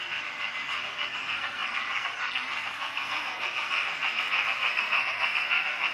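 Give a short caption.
O scale model steam locomotive and freight cars running past on the track.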